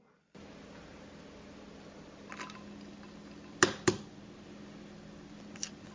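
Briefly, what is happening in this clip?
Kitchen prep over a steady low hum.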